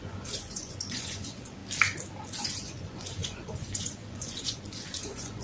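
A hand mixing mutton biryani rice with curry gravy on a plate: a faint, irregular run of soft wet squelches, with one sharper squelch about one and a half seconds in.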